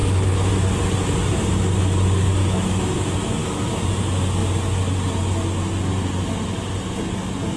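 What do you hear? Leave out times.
Tracked rice combine harvester's diesel engine running steadily, the sound slowly fading as the machine moves away.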